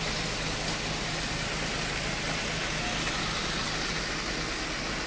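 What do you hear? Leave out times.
Diesel engine of a Schwing Stetter SLM 4300 self-loading concrete mixer running steadily while the machine works its loading bucket.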